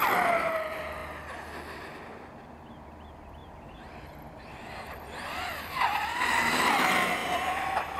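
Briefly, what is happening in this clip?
Traxxas X-Maxx 8S RC monster truck's brushless electric motor whining through several runs, its pitch rising and falling with throttle.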